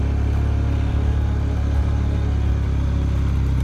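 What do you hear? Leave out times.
Off-road utility vehicle's engine running steadily as it drives along, a continuous low drone.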